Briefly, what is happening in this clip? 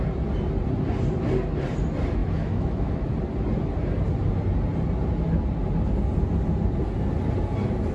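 Inside a suburban electric train carriage: steady rumble with a faint whine from the motors.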